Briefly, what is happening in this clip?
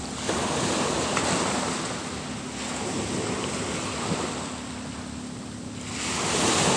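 Small sea waves breaking and washing up on the shore.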